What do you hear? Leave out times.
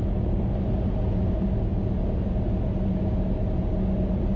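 Cessna Skyhawk light aircraft's piston engine and propeller droning steadily in flight, with a constant low hum and no change in pitch.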